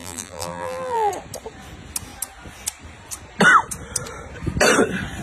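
Short wordless vocal sounds: a falling whimper about half a second in, then two sharp, cough-like bursts about three and a half and four and a half seconds in, the first the loudest.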